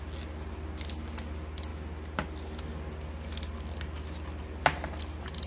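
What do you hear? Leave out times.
Ratchet screwdriver clicking in scattered single clicks and short runs of quick ticks as it turns a stuck screw on an old cast-iron sewing machine part, the screw soaked in penetrating oil and starting to give. A steady low hum runs underneath.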